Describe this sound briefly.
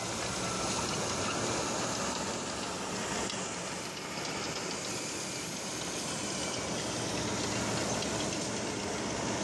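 Heavy diesel engines of a Caterpillar D5K XL crawler bulldozer and nearby crawler excavators running steadily as they work the soil.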